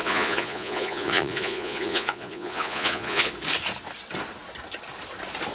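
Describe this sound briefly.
Wild boar chewing and crunching fresh banana stems and leaves, with repeated crisp snaps and leaf rustling as it roots through the pile.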